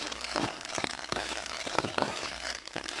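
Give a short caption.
Two 60-shot consumer firework cakes firing together without a break: a dense stream of tube launches and aerial bursts, overlaid with crackling from the crackle-effect stars.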